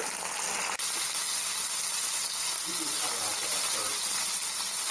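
Beef steak sizzling as it fries in hot olive oil and butter, a steady crackling hiss that grows louder and brighter about half a second in.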